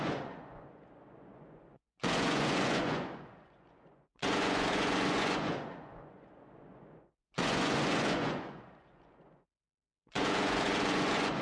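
Machine gun firing in five short bursts of automatic fire, each about a second long and trailing off in an echo, with brief silences between them.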